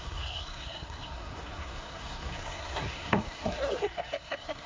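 Steady low rumble of cars moving through a parking lot. A few faint high beeps sound in the first second. About three seconds in, a person's voice calls out, then breaks into a quick run of short yelps.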